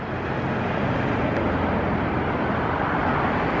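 Road traffic: a car passing by, a steady rush of tyre and engine noise that swells about a second in and holds.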